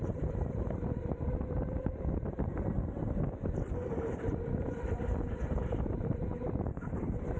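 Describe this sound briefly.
Rental go-kart's motor running under way: a steady whine whose pitch drifts gently up and down with speed, over a constant rush of wind noise on the onboard microphone.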